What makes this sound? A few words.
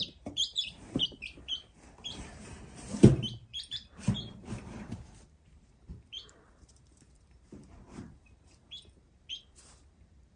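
chick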